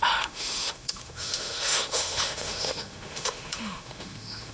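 Close-up eating sounds: sharp lip smacks, clicks and chewing as cooked chicken is eaten by hand, loudest in the first second. A brief high chirp comes near the end.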